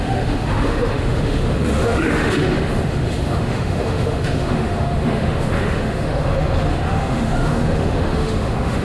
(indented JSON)
{
  "title": "cologne - bonn, airport, ankunft b",
  "date": "2008-06-05 15:39:00",
  "description": "soundmap: köln/ nrw\natmo im ankunfsbereichb des koeln - bonner flughafens, abends\nproject: social ambiences/ listen to the people - in & outdoor nearfield recordings - listen to the people",
  "latitude": "50.88",
  "longitude": "7.12",
  "altitude": "74",
  "timezone": "Europe/Berlin"
}